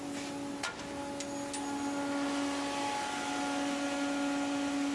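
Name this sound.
CNC machine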